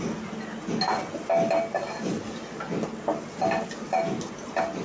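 Wooden spoon knocking and scraping against the sides of an aluminium pressure cooker while stirring masala being fried with a splash of water. It makes about two short knocks a second, each with a brief metallic ring, starting about a second in.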